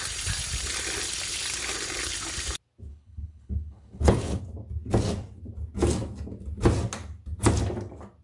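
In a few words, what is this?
knife chopping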